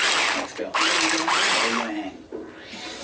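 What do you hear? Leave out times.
Handheld electric stick blender with a whisk attachment running in bursts, whisking dry bath bomb powder in a metal bowl.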